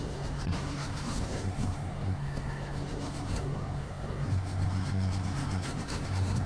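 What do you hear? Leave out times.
Fingertips rubbing gold embellishment mousse onto embossed cardstock, heard as faint, soft scratchy rubbing over a steady low hum.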